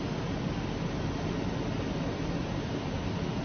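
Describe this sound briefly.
Steady, unbroken engine drone of a small aircraft in flight, heard from inside the cabin, deep and even with no change in pitch.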